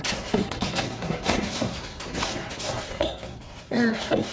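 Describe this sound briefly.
Boxing gloves landing in quick, irregular hits during sparring, with vocal grunts and cries between the blows.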